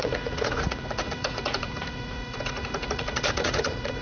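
Computer keyboard typing: a scatter of faint, irregular key clicks.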